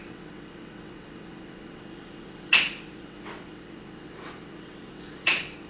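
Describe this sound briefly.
Zippo lighter's metal lid snapping open and shut.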